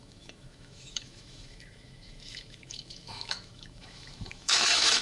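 Lime juice measured in a brass jigger and poured into a glass mixing glass: faint small clinks and handling noises, then a short splash of pouring liquid, about half a second long, near the end.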